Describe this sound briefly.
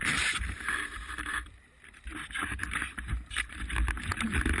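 Muffled underwater rushing and bubbling noise heard through a camera housing.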